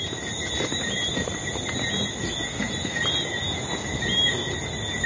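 Night chorus of crickets and other insects: several steady high-pitched trills layered together, with short chirps repeating about once a second.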